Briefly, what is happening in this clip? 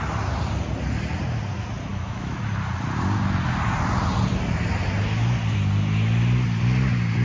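Small single-cylinder engine of a 125 cc Chinese pit bike running, its pitch rising and falling as it is blipped and ridden.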